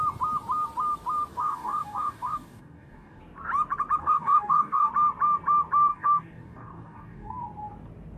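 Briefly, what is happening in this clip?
Zebra dove (perkutut) cooing.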